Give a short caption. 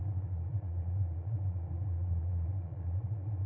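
Škoda 130 LR rally car's rear-mounted four-cylinder engine idling steadily, a loud low hum.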